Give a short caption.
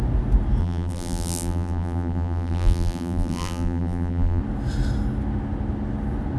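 Steady low road and engine rumble heard from inside the cabin of a car moving at speed.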